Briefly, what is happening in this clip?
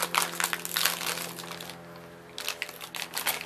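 A plastic snack wrapper crinkling and crackling in irregular bursts as it is handled.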